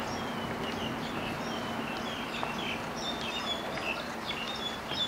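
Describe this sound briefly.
Birds chirping and calling, many short notes with a couple of quick trills, over a steady outdoor background hum.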